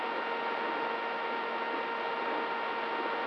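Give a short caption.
Brushless DYS Fire 2206 motor spinning a Gemfan 6x4 propeller on a flying wing, heard from its onboard camera: a steady, unchanging whine over wind hiss.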